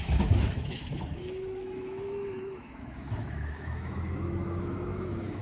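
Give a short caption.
Automated side-loader garbage truck at work: the diesel engine runs with the hydraulic lift arm.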